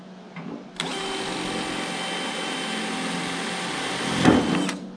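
Cordless drill running at a steady whine for about four seconds, boring a drain hole into the steel tube frame of an IBC tote cage to let trapped rainwater run out before it rusts the tubes; it stops shortly before the end.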